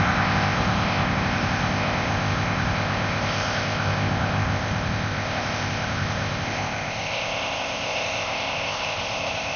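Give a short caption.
A heavy engine idling steadily.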